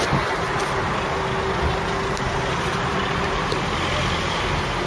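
Steady low background rumble of distant road and rail traffic, with a faint steady hum.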